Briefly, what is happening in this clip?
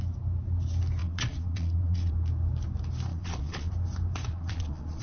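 Tarot cards being shuffled by hand: a run of irregular flicks and slaps of card stock.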